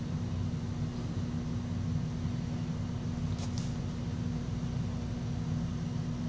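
Steady low hum and rumble of background room noise, with two faint ticks about three seconds in.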